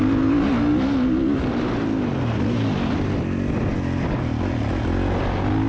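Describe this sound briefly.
450cc four-stroke motocross bike engine heard on board, revving up and falling back over and over as it is ridden hard around a dirt track.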